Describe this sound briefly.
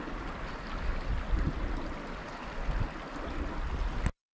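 Steady rush of running water, with gusts of wind buffeting the microphone in a low, uneven rumble.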